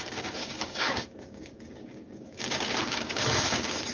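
Plastic zip-top bag crinkling as its seal is pulled open, then louder rustling of the plastic and the dried echinacea leaves inside as a hand reaches in, about two and a half seconds in.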